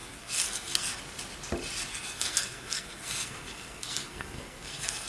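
550 paracord being handled while a snake knot is tied: faint, soft rustling and brushing as the cord is wrapped and drawn through the loop, with a small click about one and a half seconds in.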